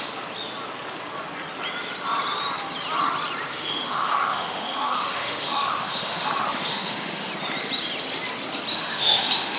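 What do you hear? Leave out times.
Small birds chirping and calling on and off, short notes and quick high sweeps, over a steady outdoor hiss.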